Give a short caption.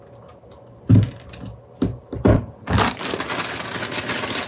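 A few sharp clicks and knocks as a small plastic RC car wheel is worked off its axle and set down on a wooden bench.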